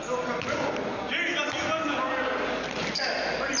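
A basketball bouncing a few times on a gym's hardwood floor, with players' voices echoing in the hall.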